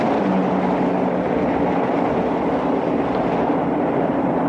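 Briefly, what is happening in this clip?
Open-top car driving along a road: a steady engine drone under road and wind noise.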